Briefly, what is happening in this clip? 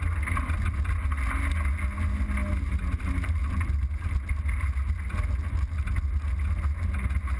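Rallycross car driving hard on a loose dirt course, its engine running under load along with tyre and dirt noise. Heavy wind rumble covers a hood-mounted microphone.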